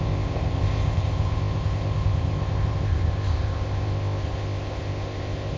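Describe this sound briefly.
Inside a BART legacy-fleet rail car: a steady low hum with a light rumble from the train's running equipment.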